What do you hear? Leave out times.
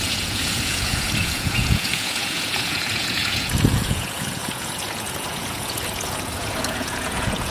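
Water gushing from a wide hose pipe into a large aluminium pot, a steady pour.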